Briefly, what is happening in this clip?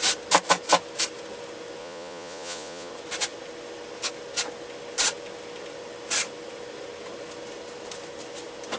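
Scattered clicks, knocks and short rattling bursts of a wooden cabinet door and its metal hinges being handled and fitted onto the cabinet frame, over a steady hum.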